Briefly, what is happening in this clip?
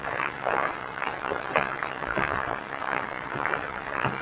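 Small wind-driven waves lapping against a boat's hull: irregular little slaps over a steady wash of water.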